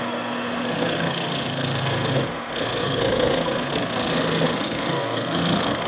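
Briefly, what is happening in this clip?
Wood lathe spinning a resin-stabilised plywood disc while a turning tool cuts into its face.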